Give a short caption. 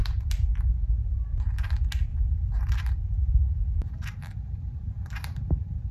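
Green-cheeked conure grinding its beak: short dry scraping rasps, repeated irregularly, over a steady low rumble. Beak grinding is the sign of a relaxed, content bird settling down to rest.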